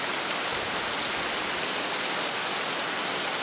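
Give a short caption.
A shallow, rocky stream flowing steadily over stones, a constant even hiss of running water.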